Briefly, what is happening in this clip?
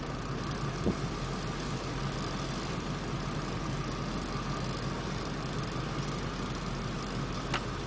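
Vehicle engine and road noise heard from inside the cab while driving slowly, a steady rumble.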